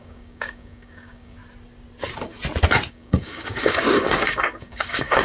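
Pages of a picture book being handled and turned: paper rustling and flapping with a few sharp clicks, starting about two seconds in after a near-quiet stretch with a faint steady hum.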